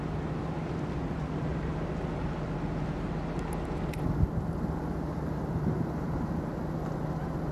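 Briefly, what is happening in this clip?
Steady low drone of a ferry's diesel engines, a continuous hum with noise over it, heard as the ship manoeuvres close by.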